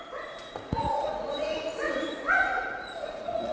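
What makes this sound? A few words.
dog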